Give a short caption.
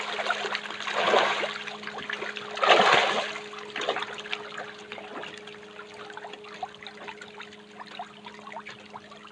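Water splashing and sloshing close by.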